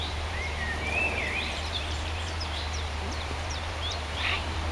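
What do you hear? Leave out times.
Small birds chirping in scattered short calls over a low, steady rumble.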